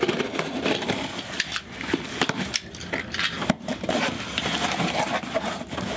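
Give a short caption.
Cardboard shipping box being opened by hand, with scraping and tearing of the flaps and packing.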